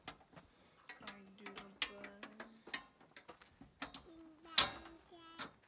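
Metal clicks and rattles of a trailer's compartment door latch being worked and locked by hand, with a sharp click a little before the end.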